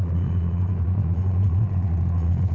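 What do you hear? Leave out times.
Car driving on a wet road, heard from inside the cabin: a steady low rumble of engine and road noise with a hiss of the tyres above it.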